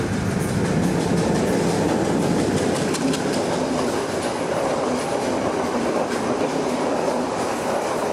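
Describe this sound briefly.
Sri Lanka Railways diesel locomotive sounding its multi-tone horn.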